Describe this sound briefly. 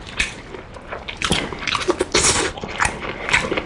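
Close-miked mukbang eating sounds: a person biting and chewing oven-baked chicken drumstick meat off the bone, a dense, irregular run of sharp mouth clicks and smacks.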